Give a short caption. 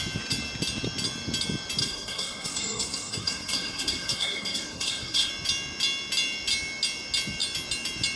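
Insects chirr steadily over a low rumble from the distant approaching train.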